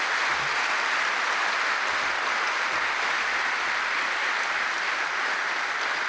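Audience applauding steadily: a dense, even clapping.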